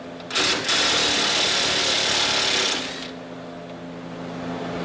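A power tool runs for about two and a half seconds, starting half a second in, as it undoes a 10 mm bolt. A steady background hum continues underneath.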